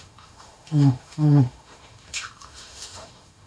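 Close-up eating sounds of a person chewing roast duck, with scattered wet mouth clicks. A little over half a second in come two short hummed "mm-mm" sounds, the loudest thing heard.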